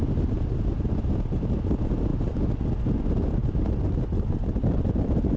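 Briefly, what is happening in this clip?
Wind buffeting the microphone over the steady low rumble of a BMW Z4 roadster driving along.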